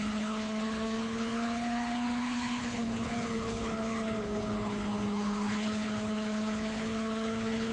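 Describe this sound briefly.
Race car engine at racing speed, heard from inside the cockpit.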